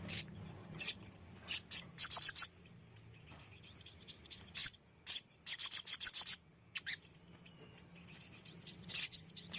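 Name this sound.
sunbird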